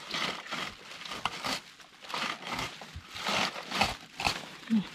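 Red plastic berry picker raking through bilberry bushes: a series of rasping swishes as its comb teeth strip berries and leaves from the twigs.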